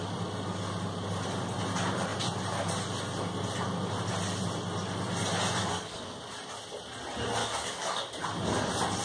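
A steady low mechanical hum, like an engine or motor running, that drops away about five and a half seconds in and comes back near the end.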